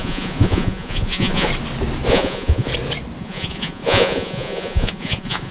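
Hair-cutting scissors snipping hair in short runs of quick snips, about a second in and again near the end, with soft rustling of hair between.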